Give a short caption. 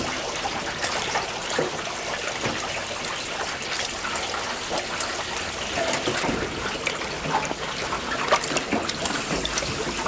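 Running water splashing.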